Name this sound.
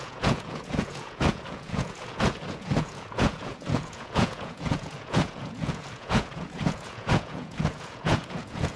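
butter churn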